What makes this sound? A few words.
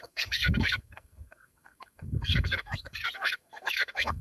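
partridge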